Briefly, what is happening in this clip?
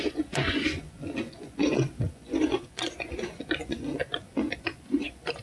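A person chewing a mouthful of hard Nature Valley granola cup with pecans, with many short, irregular crunches and a couple of sharper cracks.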